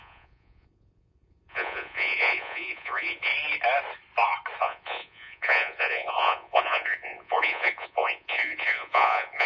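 A recorded man's voice message identifying the fox transmitter, played back over a Baofeng handheld radio's speaker. It sounds thin and narrow, like a radio speaker, and is preceded by a brief hiss as the transmission opens.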